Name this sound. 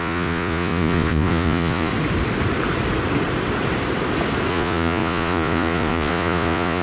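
wind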